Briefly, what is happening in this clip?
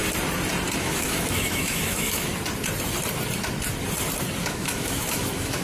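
Motorcycle engine running with its valve cover off, the rocker arms and valves ticking rapidly over the engine note.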